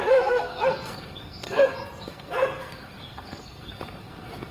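A dog barking: a quick run of short yapping barks at the start, then three more single barks spaced out over the next few seconds.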